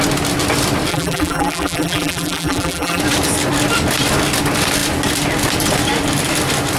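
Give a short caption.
Steady rumble of a passenger train car running on the rails, with scattered wheel clicks and a steady low drone.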